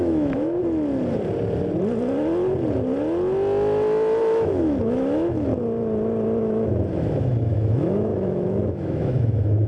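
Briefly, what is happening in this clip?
Demolition derby car's engine running through open exhaust stacks that stick straight up through the hood, revved up and down over and over.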